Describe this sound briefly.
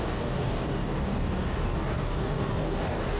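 Steady urban road traffic noise from a street where scooters, cars and city buses sit idling at a red light, with a few brief sharp clicks.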